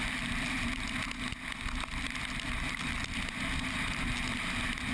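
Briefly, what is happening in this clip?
Steady rush of wind and road noise over a camera mounted outside a moving vehicle, with a gusty low rumble.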